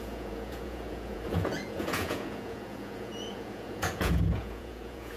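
A door being shut: a few short knocks and rubbing sounds about one and a half seconds in, then a heavy thud about four seconds in.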